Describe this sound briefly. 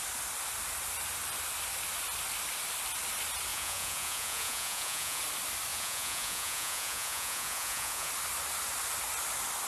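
Steady rush of water falling from a tiered garden fountain, growing gradually louder.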